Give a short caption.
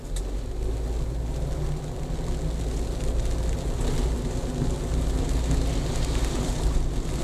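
Car interior noise picked up by a dash camera's built-in microphone: a steady low rumble of the engine and tyres on a wet road while driving in traffic.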